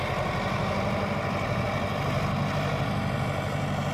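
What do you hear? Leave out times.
Caterpillar 980B wheel loader's V8 diesel engine running steadily.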